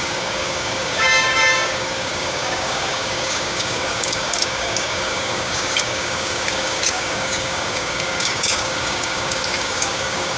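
Steady hiss, with a short horn-like toot about a second in and a few faint ticks later on.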